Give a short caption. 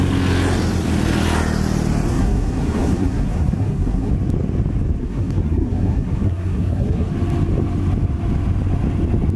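Sakai TS205 pneumatic-tyre roller's diesel engine running steadily as the roller drives over fresh asphalt.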